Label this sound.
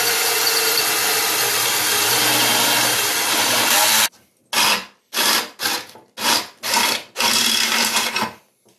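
drill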